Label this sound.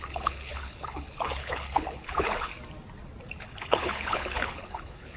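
water splashing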